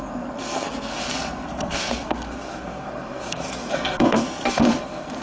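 An old wooden sewing-machine base board being handled on a wooden table: a few soft rubbing and sliding sounds, then a quick cluster of sharp wooden knocks about four seconds in, the loudest sounds.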